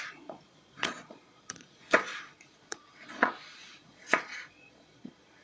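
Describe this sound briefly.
Small knife slicing peeled garlic cloves on a plastic cutting board.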